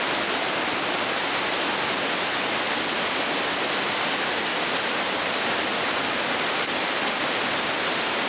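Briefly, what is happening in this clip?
Hammersbach mountain torrent rushing through a narrow rock gorge.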